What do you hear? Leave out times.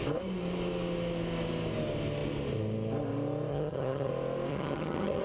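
Lotus race car engine at full race pace, heard from inside the cockpit. The note climbs steadily under acceleration and steps down at each gear change.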